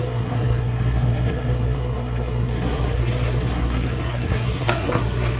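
Oysters in a tomato broth simmering in a stainless pan, bubbling over a steady low hum. A brief click comes near the end.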